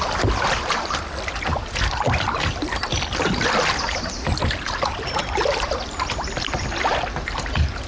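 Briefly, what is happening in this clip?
Kayak being paddled down a gentle river: paddle blades dipping and splashing, water lapping at the hull, with scattered knocks and splashes throughout.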